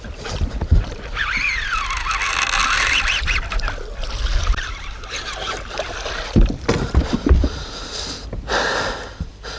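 Fight with a hooked muskie on a baitcasting rod and reel in a boat: handling noise with a few sharp thumps. A wavering high squeal lasts about two seconds, starting a second or two in.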